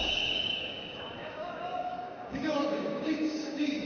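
A single struck bell rings out with a sharp strike, its high ring fading over about a second. Voices call out from about halfway through.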